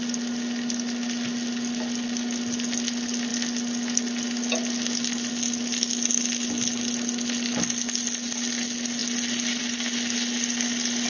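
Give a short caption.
Skinless longganisa sausages sizzling steadily as they fry in oil in a nonstick pan, with a steady low hum underneath.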